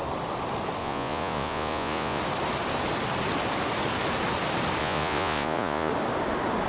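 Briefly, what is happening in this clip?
Mountain stream rushing over rocks and a low concrete weir.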